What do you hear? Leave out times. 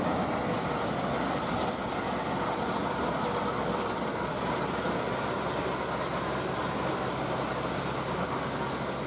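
Landini 8860 tractor's four-cylinder Perkins diesel running steadily under load, driving a rear rotary tiller whose blades churn through dry stubble soil. A steady hum from the drive sits over the engine and soil noise.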